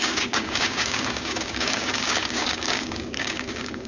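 Plastic packets of diamond-painting rhinestones crinkling as they are pushed into a zip-top plastic bag, a dense run of irregular crackles.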